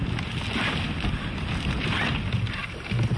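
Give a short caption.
Canoe being forced through slush ice on a freezing river: ice grinding, scraping and knocking against the hull and paddles, with wind on the microphone and brief voices.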